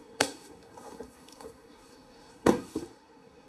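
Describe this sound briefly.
Plastic clicks and knocks from handling the clean water tank of a Roborock S7 MaxV robot vacuum dock: a couple of light clicks.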